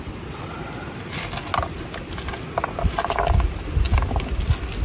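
Grilled trout being handled and pulled apart by hand: scattered soft crackles and small clicks of crisp skin and flesh breaking, over a low rumble of wind on the microphone.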